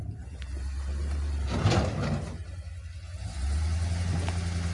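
A Ford Super Duty pickup truck's engine running as it crawls over rough off-road ground, with a loud rough rush of noise about two seconds in; from about three and a half seconds in the engine pulls harder and steadier.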